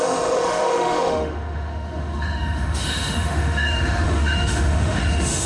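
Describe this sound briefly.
Diesel freight locomotives' air horn sounding four long blasts.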